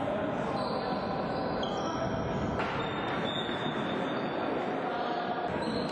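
Floorball game in a sports hall: a steady, echoing din of players' and spectators' voices, with scattered short high squeaks and a sharp knock near the middle.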